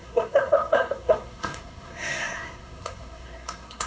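A woman's short giggling laugh, a quick string of 'ha' bursts lasting about a second, followed by a breathy exhale. A few light sharp clicks come near the end as scissors are worked.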